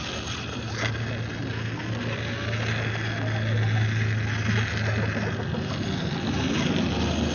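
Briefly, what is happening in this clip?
Battery-powered toy train's small electric motor running as it travels along plastic track.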